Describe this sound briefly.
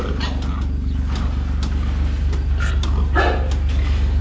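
John Deere Gator XUV835M utility vehicle's engine idling steadily with light ticks over it, a ticking noise the owner says it has developed.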